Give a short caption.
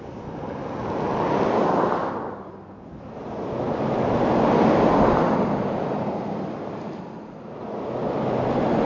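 Freeway traffic: cars passing one after another, each a swell of tyre and engine noise that rises and fades away, about seven passes.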